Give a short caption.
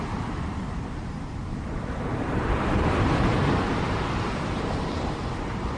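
Ocean surf breaking and washing up a beach.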